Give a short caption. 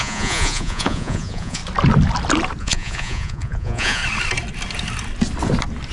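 Water sloshing against a fishing kayak's hull with low rumble on the microphone, and a few sharp clicks and knocks from a baitcasting rod and reel being handled.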